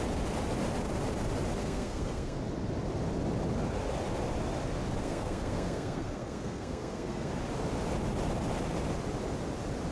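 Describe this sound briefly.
Ocean surf.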